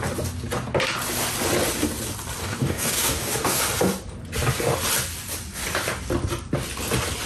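Rustling with scattered light knocks and clicks from household things being handled and moved about.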